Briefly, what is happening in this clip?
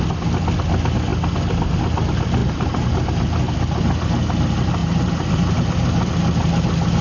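Several V8 cars, among them a Ford Mustang GT's 5.0 V8, rumbling past one after another at low speed.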